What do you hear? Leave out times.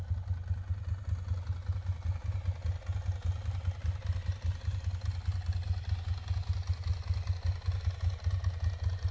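Ducati Monster 696's air-cooled L-twin engine running steadily at idle, loud and close.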